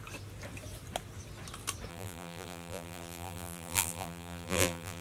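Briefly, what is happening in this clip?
Cleaver chopping and tapping at the husk of a young coconut: a scattered series of short, sharp cuts.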